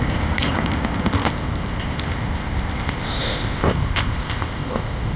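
A fishing lure and its hooks being handled while a small bass is unhooked: light metallic clinks and clicks, one sharper click about half a second in and a few fainter ones later, over a low steady background rumble.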